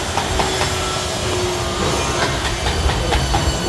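Low, steady rumble of outdoor street ambience, with a faint steady hum through the first half and a few faint clicks.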